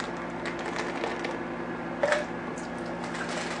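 A steady low hum, as of an appliance running in a small room, with faint scattered clicks and one short, slightly louder sound about two seconds in.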